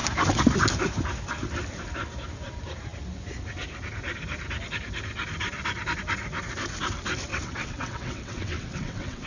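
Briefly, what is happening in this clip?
German Shepherd puppy panting hard and fast, the sign of a dog worn out from play.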